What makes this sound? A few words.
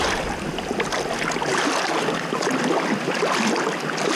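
water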